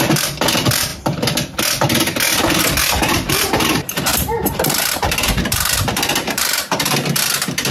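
Rapid, uneven metallic clicking of a ratchet mechanism, as a hand chain hoist (chain fall) is worked to move a heavy tractor. A faint voice comes in briefly about halfway through.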